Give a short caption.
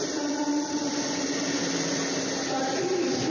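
People talking over a steady background noise.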